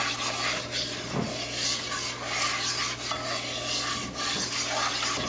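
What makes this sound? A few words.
spoon stirring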